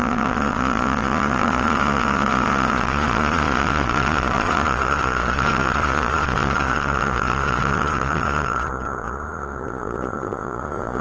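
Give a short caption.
Quad (ATV) engine running as it is ridden, heard from the riding quad with wind rushing over the microphone.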